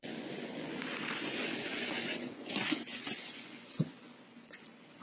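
A dog's paw scrabbling and scraping at a wooden floor and the bottom of a white panel. It makes a rustling, scratching noise with a few sharp clicks and a short knock about three and a half seconds in.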